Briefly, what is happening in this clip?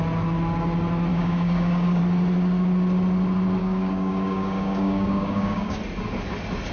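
Tosaden streetcar in motion, heard from inside the car.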